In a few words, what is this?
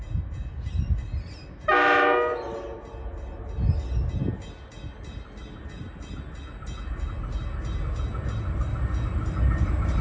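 freight train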